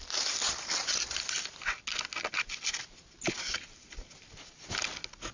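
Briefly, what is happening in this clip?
A South American coati handling the trail camera at close range: an irregular run of scratches, scrapes and sharp clicks on the camera housing, mixed with rustling.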